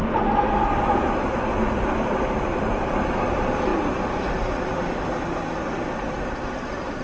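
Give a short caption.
Ride1Up Cafe Cruiser e-bike on the move: wind rumbling on the microphone and tyre noise on pavement.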